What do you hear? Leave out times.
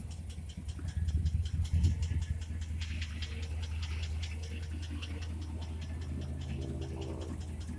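1968 Chevrolet C10 pickup's engine idling steadily, with a fast, even ticking over its low hum.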